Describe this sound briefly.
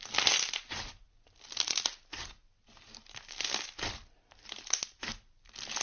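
Foam-bead slime (floam-style) being poked and pressed in its container, giving a run of sharp crackles and pops. After a short lull, louder and denser sticky crackling as the slime is squeezed and kneaded.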